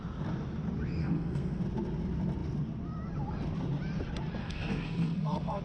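A wild mouse roller coaster car rumbling steadily along its steel track at speed, with wind rushing over the microphone. A rider's voice breaks in near the end.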